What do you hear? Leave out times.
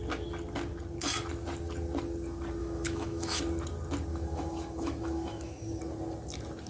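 Close-miked eating sounds of stir-fried noodles being eaten with a fork.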